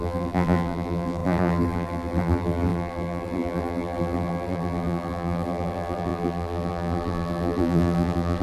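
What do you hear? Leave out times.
Alstom Comeng electric train heard from inside a carriage while running at speed: a steady rumble of wheels on the track and a whine that slowly rises in pitch, with a few clacks over rail joints.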